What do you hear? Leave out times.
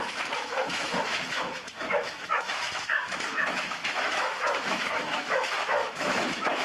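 Old wooden fence being torn down by hand: timbers creaking and squealing as they are wrenched, with repeated cracks and clatter of splintering wood.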